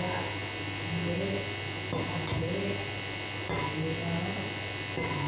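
Metal spoon stirring condensed milk and coconut milk in a ceramic bowl, clinking sharply against the bowl about four times, over a faint steady hum.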